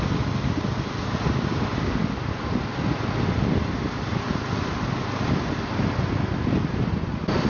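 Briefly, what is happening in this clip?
Honda CB500X's parallel-twin engine running at a steady cruise, with heavy wind rush on the helmet microphone.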